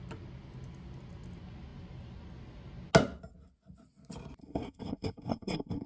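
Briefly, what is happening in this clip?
A low steady hum.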